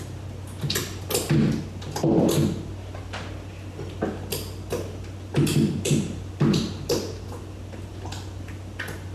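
A mixing utensil knocking and scraping against a bowl while stirring glue-and-borax slime, giving a string of irregular clicks and sticky squelches, the loudest about two seconds in. The slime is still thickening and somewhat watery.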